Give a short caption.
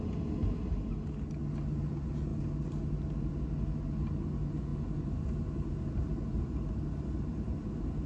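Boeing 737-800's CFM56-7B jet engines at taxi idle heard from inside the cabin, a steady drone with a low hum, as the airliner taxis after landing.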